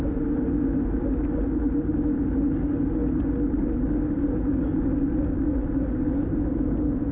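Wind buffeting and road noise on a GoPro riding on a moving bicycle over asphalt: a steady, loud low rumble with a faint constant hum.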